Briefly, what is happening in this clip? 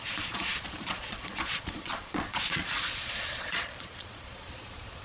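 Pink slime being stretched, squeezed and folded by hand, giving irregular wet clicks, pops and crackles.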